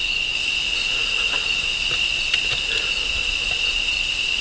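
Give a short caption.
Steady high-pitched chorus of night insects, crickets trilling without a break.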